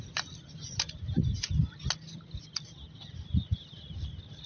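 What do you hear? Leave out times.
Grey francolins scratching and pecking in dry soil.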